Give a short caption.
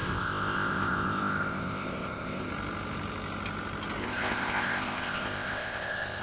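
Caterpillar compact track loader's diesel engine idling steadily.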